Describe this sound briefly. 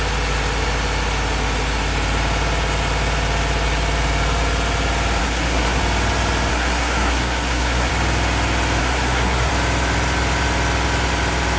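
Warm Ford 7.3-litre gasoline pushrod V8 running steadily above idle.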